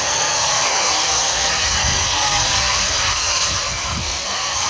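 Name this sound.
power saw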